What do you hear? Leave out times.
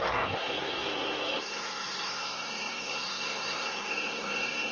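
SawStop table saw running.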